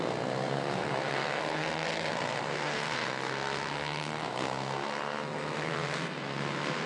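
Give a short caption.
Several small racing motorcycle engines revving hard as the bikes lap a tight circuit, their pitch rising and falling as they accelerate and pass.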